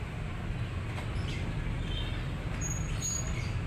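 A few short, high bird chirps over a steady low background rumble; the brightest chirp comes about two and a half seconds in.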